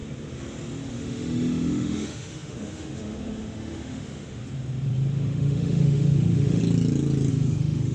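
A motor vehicle engine running, growing louder for a moment about a second in, then swelling again for a few seconds from about five seconds in.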